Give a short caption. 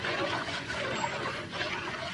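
A metal ladle stirring hot, thickening milk in a metal pot on a gas stove: liquid sloshing and bubbling with scrapes against the pot.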